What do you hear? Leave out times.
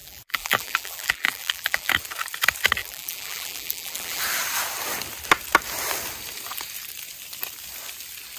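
Small twig-fired wood stove crackling.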